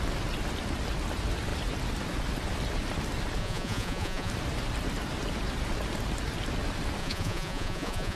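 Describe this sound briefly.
Steady rain falling on leaves and a wet wooden footbridge.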